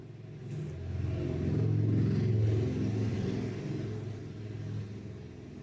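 Low engine rumble that swells to its loudest about one and a half seconds in, then slowly fades, like a motor vehicle passing.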